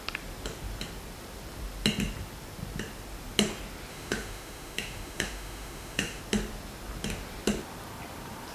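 Light, irregular clicks and clinks of cutlery against dishes, about two a second, stopping shortly before the end.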